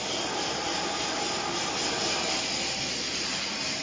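Steady, even hiss of a robotic argon arc welding cell, with no distinct knocks or tones.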